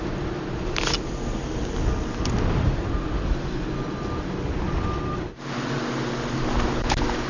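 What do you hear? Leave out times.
Wind buffeting the microphone over the steady rush of fast, turbulent river current, with a few faint clicks.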